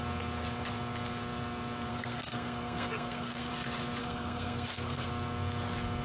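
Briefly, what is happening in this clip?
A steady electrical hum under a faint low rumble, with a few sharp clicks.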